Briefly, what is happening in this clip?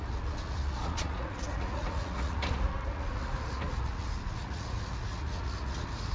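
Steady street noise of passing road traffic, dominated by a continuous low rumble, with faint scattered clicks.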